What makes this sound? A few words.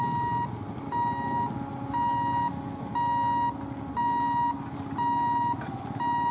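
level crossing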